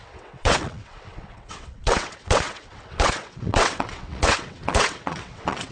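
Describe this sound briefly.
Strings of rapid 9mm pistol shots from a Smith & Wesson M&P, with steel targets clanging on hits.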